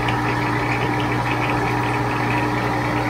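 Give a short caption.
Steady bubbling and water noise from a heavily aerated aquarium's curtain of air bubbles, over a constant low hum.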